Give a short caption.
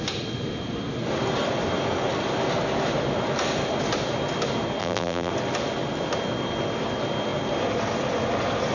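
A vegetable cutting machine running with a loud, steady clatter of knocks as leaves are fed into its chute.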